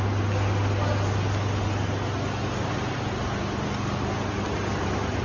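Steady low hum of commercial coin-operated front-load washers and tumble dryers running in a self-service laundry, with a constant low drone under a noisy whirr.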